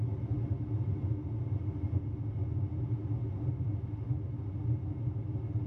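Armstrong 80,000 BTU gas furnace firing with its gas burners lit: a steady low drone with a faint steady tone above it.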